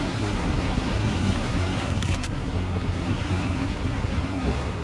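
Cabin noise of a van driving on a rain-soaked road: a steady low engine and road rumble under an even hiss from the tyres on the wet surface, with a brief crackle about two seconds in.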